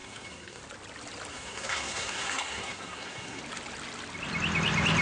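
Shallow seawater washing and trickling among rocks at the water's edge. Near the end, a steady low engine hum fades in and grows louder.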